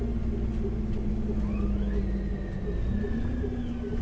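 Solaris Urbino 15 city bus running, its engine a steady low hum, with a whine that rises in pitch about one and a half seconds in, holds, and falls away near the end as the bus accelerates.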